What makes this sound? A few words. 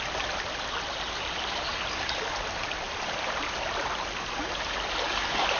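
lake shore water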